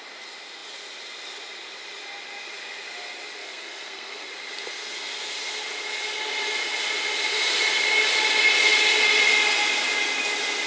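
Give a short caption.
JR Freight EF210 electric locomotive hauling a container train passing close by.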